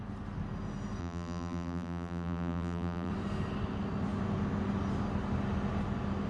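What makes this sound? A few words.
diesel locomotive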